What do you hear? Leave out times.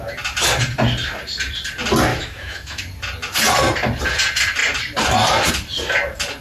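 A man breathing hard through a set of weighted dips.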